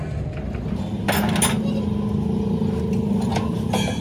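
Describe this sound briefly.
A few metallic clinks of a spanner working on tractor bolts, over steady workshop background noise.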